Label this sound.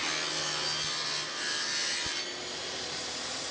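table saw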